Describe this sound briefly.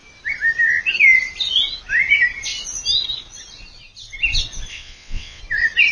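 A songbird singing.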